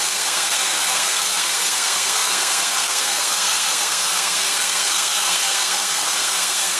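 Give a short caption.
Welding arc of a torque-converter welding machine, with the torch running along the converter's seam.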